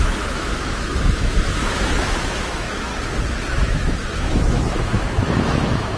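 Small waves breaking and washing up on a sandy shore, a steady hiss of surf, with wind buffeting the microphone in uneven low gusts.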